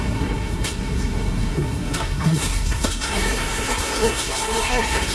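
A few faint snips of hair-cutting scissors about a half and one and a half seconds in, then a steady horn-like tone held for about two and a half seconds from about halfway.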